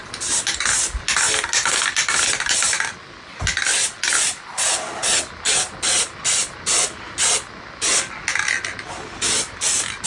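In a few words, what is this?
spray can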